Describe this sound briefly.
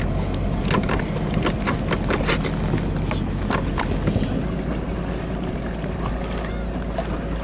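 Small rubber fishing boat on the water: a low-powered outboard's steady low hum.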